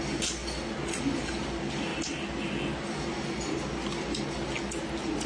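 Close-miked chewing and biting of stir-fried green beans: irregular crisp snaps and wet mouth clicks, the sharpest about half a second in, over a steady low hum.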